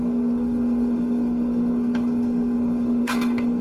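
A metal spoon clinks and scrapes against a small plastic tub and a ceramic bowl as ingredients are spooned out: a few light clinks, then a quick cluster of sharper clinks about three seconds in. A steady low hum runs underneath.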